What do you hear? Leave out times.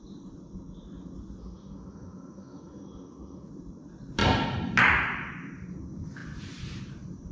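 Three-cushion carom billiards shot.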